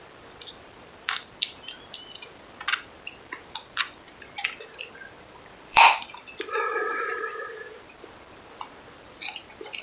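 Plastic pre-roll tube and its cap being worked open by hand: a run of small clicks and snaps, with one loud sharp click about six seconds in. A cat meows briefly just after the loud click.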